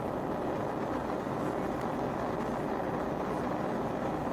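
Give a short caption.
Handheld gas torch burning with a steady rushing hiss as its blue flame heats a coolant temperature sensor clamped in a vise.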